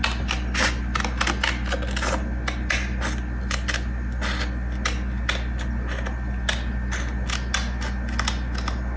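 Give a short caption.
Scissors snipping through a photo print: soft, irregular clicks and snips of the blades and paper, in bursts with short pauses, over a faint steady low hum.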